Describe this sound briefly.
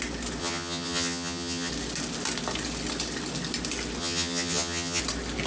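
An omelet sizzling in a nonstick frying pan on an electric stove burner: a steady crackle with many small scattered pops.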